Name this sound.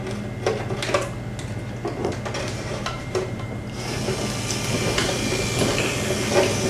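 electric motor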